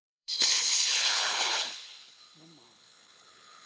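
Aerotech H128W composite model-rocket motor firing at launch: a loud rushing hiss that starts abruptly about half a second in, then fades away over the next second and a half as the rocket climbs off.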